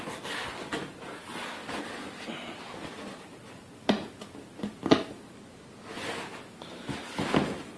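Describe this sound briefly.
Handling noise from a box being closed and moved about: irregular knocks, clicks and scrapes with rustling between them.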